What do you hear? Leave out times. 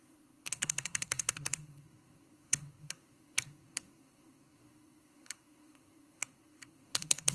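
Lubed budget linear mechanical keyboard switches in a VX5 Pro keyboard with a silicone dampener, including AKKO CS Radiant Red and Aflion Iceberg, each tested with one key. The key gets single keystrokes.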